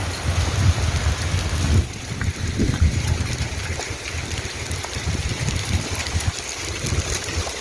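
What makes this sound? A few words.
hail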